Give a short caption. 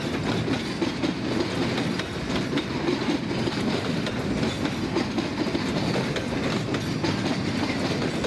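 Freight train's container flat wagons rolling past close by.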